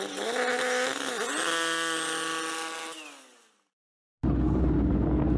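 Racing car engine at high revs: its pitch dips and climbs once, then holds high and fades out falling away about three and a half seconds in. After a brief silence, a loud low rumble cuts in abruptly.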